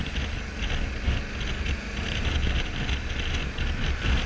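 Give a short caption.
Honda Africa Twin 1100's parallel-twin engine running at road speed, with wind buffeting the onboard microphone.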